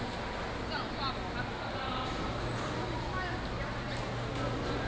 四張犁黃昏市場, Beitun Dist., Taichung City - Dusk Market
in the Dusk Market, Traffic sound, The vendors are sorting out, Binaural recordings, Sony PCM D100+ Soundman OKM II